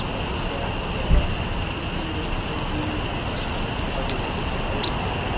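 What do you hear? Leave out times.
California quail pecking seed off pavement: scattered sharp ticks.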